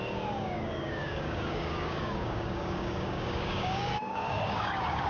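Police car siren wailing, its pitch rising and then falling slowly twice, over steady car engine and road noise.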